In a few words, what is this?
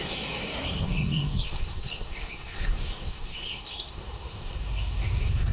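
birds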